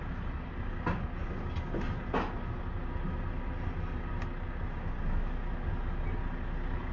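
A truck's diesel engine running at low speed as the truck creeps along the low-floor wagons of a Rola piggyback train. There are a few short knocks in the first half.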